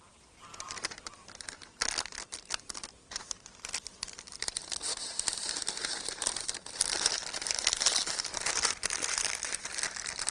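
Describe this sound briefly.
Cellulose food-wrapping paper (Oddy Uniwraps paper foil) crinkling and rustling as hands fold it around a stack of patties.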